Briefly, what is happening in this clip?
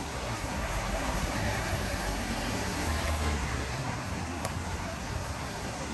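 Road traffic: cars passing one after another, a steady hiss of tyres with a low engine rumble that swells and fades as each goes by.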